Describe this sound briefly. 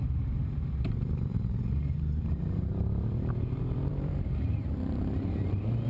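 Motorcycle engine heard from the bike itself, accelerating through the gears.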